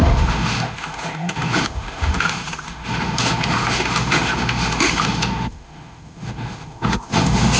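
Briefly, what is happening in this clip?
A cardboard box and its packaging being handled and rummaged through: scattered rustles, scrapes and taps.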